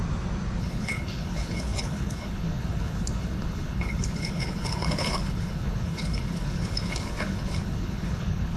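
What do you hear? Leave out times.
Loose stripped copper wire rustling and clinking as it is packed into a crucible and pushed down with a wooden stick, over a steady low rumble.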